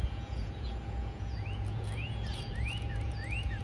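Outdoor background: a steady low rumble, with a bird giving a quick series of short rising chirps, about two a second, through the second half.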